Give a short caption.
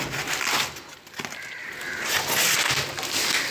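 Corrugated cardboard packing scraping and rustling against a solar panel's frame in a few short bursts.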